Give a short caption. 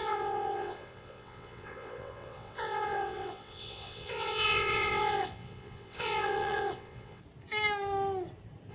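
A cat meowing over and over.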